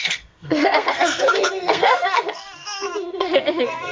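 Baby laughing, a belly laugh in several bursts with short breaks between them.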